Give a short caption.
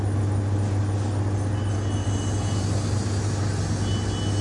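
Techmate TMJ168SD soft-serve ice cream machine running with a steady low hum from its motors.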